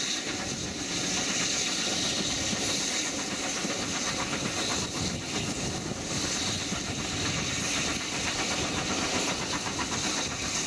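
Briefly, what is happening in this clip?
Steam train hauled by the GWR Manor-class 4-6-0 locomotive Norton Manor, heard from an open carriage window: the locomotive working under steam with hissing exhaust, mixed with the steady rumble of the carriages on the rails and rushing air.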